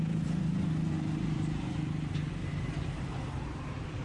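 A 7.5 HP single-cylinder petrol engine running steadily, turning a stainless-steel disk flour mill through its belt drive. The sound eases a little about two seconds in.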